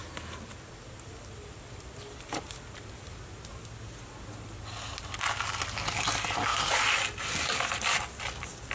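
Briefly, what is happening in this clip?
Hands working salt and stuffing into whole snakehead fish in a metal bowl.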